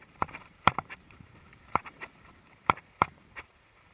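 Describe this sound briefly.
Mountain bike (a Mongoose XC Salvo Comp full-suspension) ridden over a bumpy dirt and grass trail.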